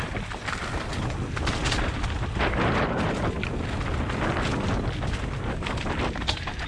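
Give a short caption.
Mountain bike riding over rough ground: wind buffets the camera microphone with a heavy low rumble, and the bike rattles and knocks constantly over the terrain.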